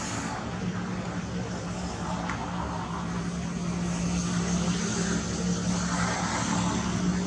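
Steady low engine drone under a constant hiss, growing slightly louder in the second half.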